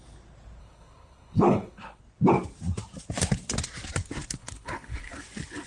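Dogs playing rough: two loud barks, about a second in and again a second later, then a run of quick rustles, scrapes and smaller yelps as they scuffle.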